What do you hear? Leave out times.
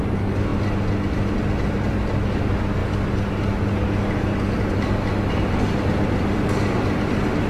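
Launderette washing machines and dryers running: a steady low hum and rumble.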